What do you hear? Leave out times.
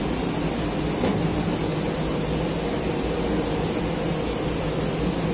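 Sample yarn warping machine running, its drum winding yarn: a steady, even mechanical noise with no beat and no sudden knocks.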